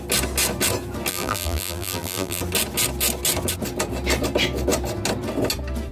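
Ratchet wrench worked quickly back and forth on a lower shock-absorber mounting bolt, a steady run of rasping clicks at about six strokes a second.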